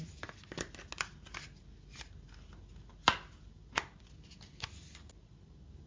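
A Samsung Galaxy S21 Ultra being fitted into a Ringke Fusion case, a hard plastic back with flexible edges: a series of plastic clicks and taps as the phone is pressed in. The two sharpest come about three seconds in and again half a second later, and a brief rubbing of case against phone follows near the end.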